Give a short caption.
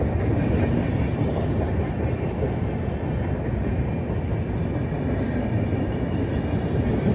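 A passenger train of LHB coaches behind an electric locomotive passing at speed.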